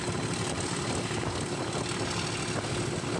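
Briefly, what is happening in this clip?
English Electric 12CSVT V12 diesel engine of Class 37 locomotive 37403 running steadily under power while hauling the train, heard from the open window of the coach behind, with a rush of wind and wheel-on-rail noise underneath.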